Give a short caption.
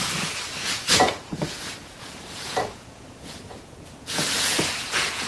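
Bedding being handled: two long rustling swishes of sheets and blankets being pulled and spread, with a few soft thumps as pillows and covers are moved.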